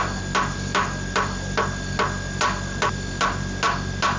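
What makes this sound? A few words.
hammer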